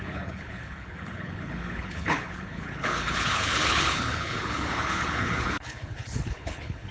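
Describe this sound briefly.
Low, steady rumble of a motor vehicle.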